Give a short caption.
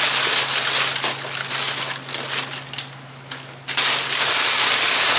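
Plastic packaging crinkling and rustling as it is handled, in three bursts.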